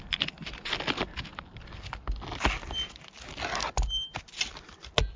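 Scattered clicks, knocks and scrapes of a caulking gun and gloved hands handling asphalt roof shingles while roof sealant is applied.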